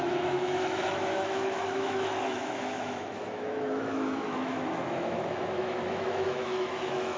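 Engines of two dirt-track super trucks running hard at racing speed around the oval, the engine note wavering up and down with the throttle through the turns.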